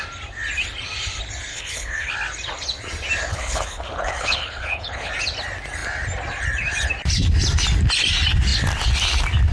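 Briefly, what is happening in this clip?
Baby myna calling: many short chirps and squawks in rapid succession.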